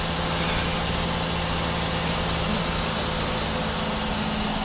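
Cab noise of a Volvo 730 semi truck cruising on the highway: steady engine drone and road noise. A second, slightly higher hum joins about halfway through.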